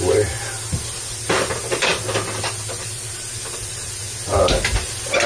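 A few light clicks and knocks of arrows being handled on a wooden workbench, over a low steady hum. A busier clatter of handling comes in near the end.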